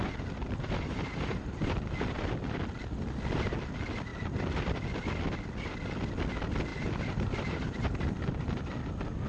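Wind rushing over a GoPro Hero Session action camera mounted on the windshield of a moving car: a steady low rumble of buffeting, with a thin high whistle coming and going. The whistle comes from the camera being placed too close to the upper edge of the windshield.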